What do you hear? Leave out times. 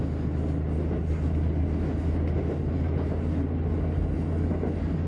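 KiHa 54 diesel railcar under way, heard from inside its rear driver's cab: the steady drone of its underfloor diesel engine, whose note shifts a few times, over the rumble of the wheels on the rails. The rail noise grows brighter.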